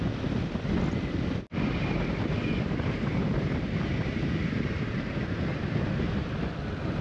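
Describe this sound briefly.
Steady wind rushing over the microphone of a moving motorcycle, heaviest in the low range.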